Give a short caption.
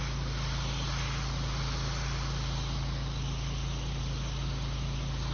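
31 HP hot-water pressure washer running steadily: the engine hums at a constant pitch while the 3500 PSI spray hisses against asphalt.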